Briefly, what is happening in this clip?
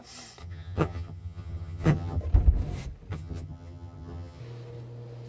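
A kitchen cabinet being rummaged through.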